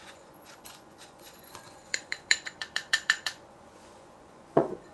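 A spatula scrapes beet sugar out of a small glass bowl and taps against its glass, giving a quick run of about nine ringing clinks. A single duller knock comes near the end.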